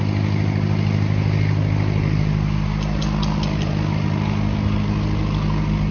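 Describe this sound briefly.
Narrowboat diesel engine running steadily under way, a loud, steady low note.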